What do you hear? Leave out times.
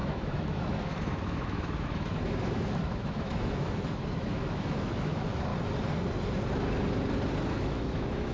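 Kids-class dirt go-kart's small engine running at racing speed, heard from on board the kart, with steady wind and track noise. Its pitch rises and falls through the laps.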